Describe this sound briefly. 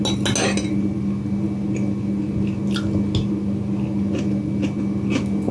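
Cutlery clinking against dishes a few times.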